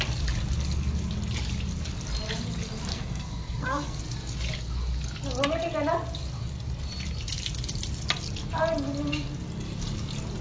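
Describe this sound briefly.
Water from a tap running into a sink while plates are rinsed by hand.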